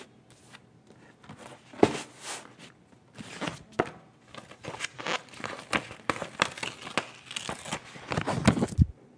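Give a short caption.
Paper sticker sheets being handled and peeled from their backing: crinkling and rustling paper with light taps and clicks.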